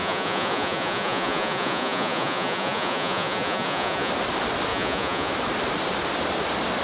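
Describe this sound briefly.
A fast, shallow creek rushing steadily over rocks and riffles.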